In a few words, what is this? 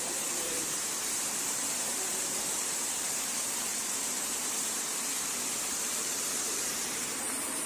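background noise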